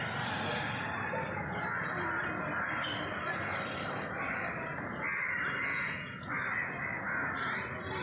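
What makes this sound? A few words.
crow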